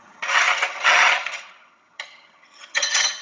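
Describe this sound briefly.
Ice cubes scooped from an ice bin with a plastic scoop and dropped into a glass jar, clattering and clinking in about five bursts.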